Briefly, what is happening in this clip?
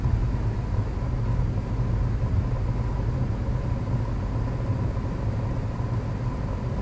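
Steady low rumble of background noise, with a faint steady tone above it.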